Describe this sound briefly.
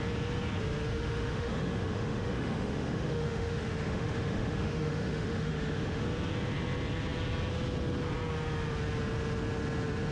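Onboard sound of a Sportsman micro sprint car's motorcycle engine running hard at high revs through the laps, a loud, steady, high-pitched note that wavers a little with the throttle.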